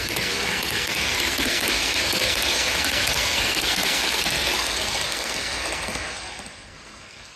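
HO scale model passenger train rolling past on sectional track: a steady rushing hiss from the wheels with many light, irregular clicks as they cross the rail joints, falling away sharply about six and a half seconds in.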